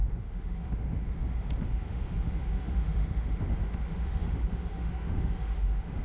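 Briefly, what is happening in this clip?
Steady wind rumble on the microphone of a camera mounted on a road bike riding in a racing pack at about 20 mph, mixed with tyre and road noise.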